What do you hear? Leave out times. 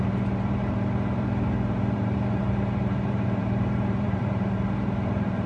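Microwave oven running with a steady hum.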